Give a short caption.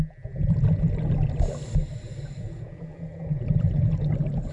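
Scuba diver breathing through a regulator underwater.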